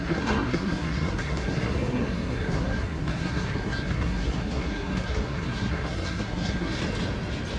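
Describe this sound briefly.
A train running past.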